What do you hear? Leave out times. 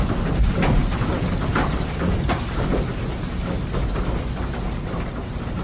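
Rain falling, an even hiss with scattered drips and ticks, growing steadily quieter.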